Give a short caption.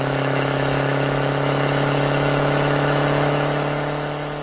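A vehicle engine running with a steady hum.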